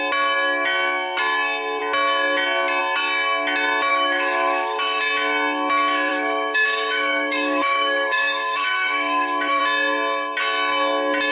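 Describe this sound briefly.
Full peal (plenum) of three church bells cast in 2004 at the Felczyński foundry in Taciszów, all ringing together.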